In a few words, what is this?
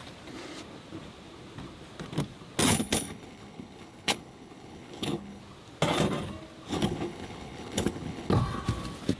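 stove jack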